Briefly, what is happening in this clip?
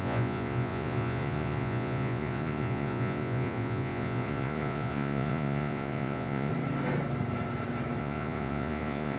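Pan-type mortar mixer running empty, its motor and gearbox giving a steady mechanical hum.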